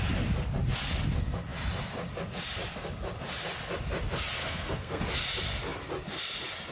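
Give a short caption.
Two small steam tank locomotives, D 140 and F 13 'Peveril', double-heading a passenger train under steam.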